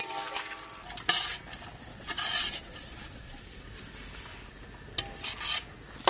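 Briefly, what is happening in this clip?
A perforated steel skimmer stirring and scraping sauce-coated fried sweet corn in a large black kadai, over a light sizzle of frying. Several strokes strike the wok and set it ringing.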